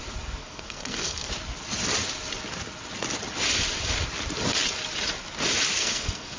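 Footsteps crunching through deep dry fallen leaves, about one step a second.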